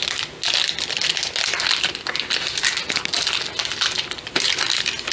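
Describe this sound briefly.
Foil trading-card booster pack wrapper crinkling in the hands as it is worked and torn open, a steady run of irregular small crackles.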